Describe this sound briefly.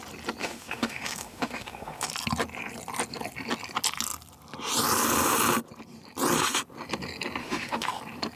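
Close-miked chewing of kimbap.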